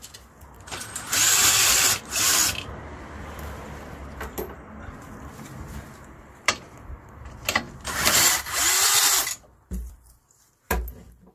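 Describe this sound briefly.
Cordless impact wrench undoing the 16 mm crossbar bolts under a BMW E90.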